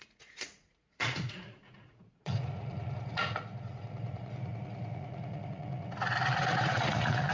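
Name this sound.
scroll saw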